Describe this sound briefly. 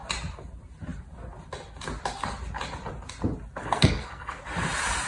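Kittens playing on a corrugated cardboard scratcher: irregular light knocks and thumps from paws and landings, with a few short bursts of scratching and scrabbling on the cardboard.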